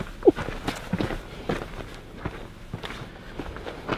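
Footsteps of a person walking on grassy dirt ground: a series of soft, irregular steps, with a brief falling squeak about half a second in.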